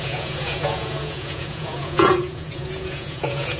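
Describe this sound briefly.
Chopped garlic, chilies and fermented black beans sizzling in oil in a wok while a metal spatula stirs them.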